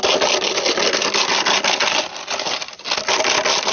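Plastic water bottle crinkling and crackling as it is squeezed and bitten, a loud, dense run of quick irregular crackles with brief dips.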